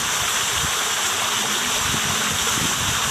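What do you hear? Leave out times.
Steady rushing of a mountain stream flowing through forest.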